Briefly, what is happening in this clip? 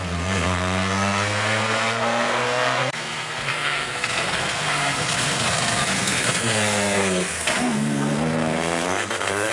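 Rally car engine revving hard on a wet stage, its pitch dropping under braking and climbing again as it accelerates, with short breaks at the gear changes. A hiss of rain and tyre spray runs under it.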